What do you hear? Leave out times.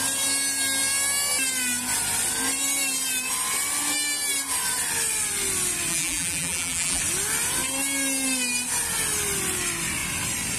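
Handheld electric planer running and shaving a wooden board, its motor whine dipping in pitch each time the blades bite into the wood and recovering between strokes, over a constant high hiss.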